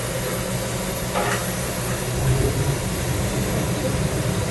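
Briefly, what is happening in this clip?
Water running in a thin stream into a large stainless-steel kettle of raw chicken pieces, a steady hiss over a low steady hum.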